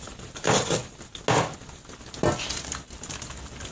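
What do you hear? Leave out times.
Metal ladle scooping soup from an aluminium pot into a ceramic bowl.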